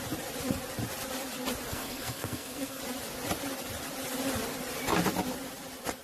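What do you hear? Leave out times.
Honeybees buzzing steadily over an open hive.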